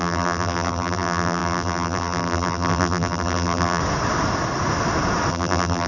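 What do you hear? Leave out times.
Motorcycle engines and traffic noise, steady and unbroken, without distinct revs or sudden sounds.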